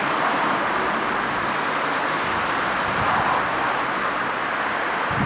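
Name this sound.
traffic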